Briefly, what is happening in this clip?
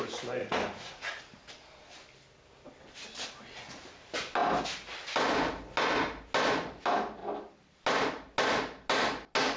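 Two sledgehammers taking turns to drive a long metal rod down through clamped, stacked timbers. A few lighter knocks come first.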